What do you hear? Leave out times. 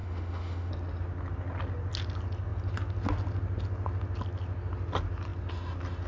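Close-up eating sounds: quiet chewing with small mouth clicks.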